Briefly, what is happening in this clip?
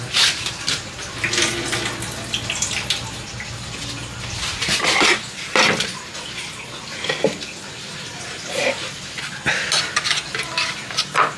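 A metal spoon clinking and scraping against a glass bowl and a metal baking tray while chili sauce is scooped out.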